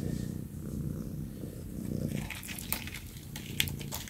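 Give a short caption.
Domestic cat purring close up, a low rumbling purr.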